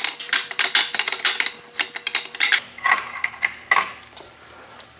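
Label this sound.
TIG welder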